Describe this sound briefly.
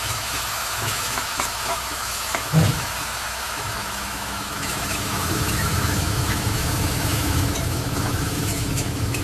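Taro pieces and ground spice paste sizzling in hot oil in a stainless steel kadai while a metal spatula stirs them.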